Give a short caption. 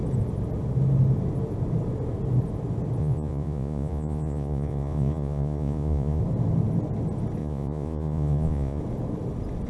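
Steady engine and road rumble of a car driving at speed on a highway, heard from inside the cabin.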